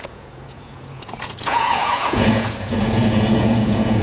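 1972 Pontiac GTO's V8 being started from the cabin: a few light clicks, then the starter cranks for under a second about one and a half seconds in, and the engine catches and settles into a steady idle.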